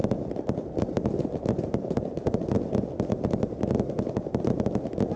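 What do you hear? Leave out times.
Fireworks display: a dense, unbroken barrage of rapid bangs from launches and bursting aerial shells, the reports overlapping with no pauses.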